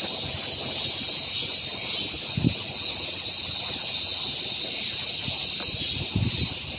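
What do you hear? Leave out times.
A steady, high chorus of cicadas singing.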